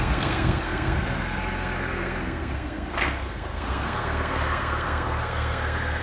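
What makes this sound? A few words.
engine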